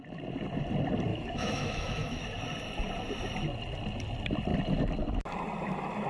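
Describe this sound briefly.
Underwater sound heard through a camera housing.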